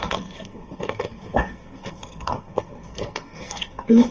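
Scattered light clicks and taps of small hard items and packaging being handled on a tabletop, the sharpest about one and a half seconds in. A woman starts humming near the end.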